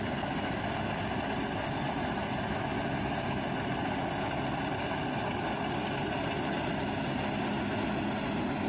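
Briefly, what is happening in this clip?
New Holland CS6050 combine harvester running steadily as it cuts and threshes wheat, its engine and threshing machinery making a continuous drone.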